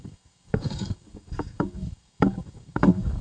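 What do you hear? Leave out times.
Shovel digging into and scraping through garden soil, moving dirt to hill up potato sprouts: a run of irregular scrapes and thuds.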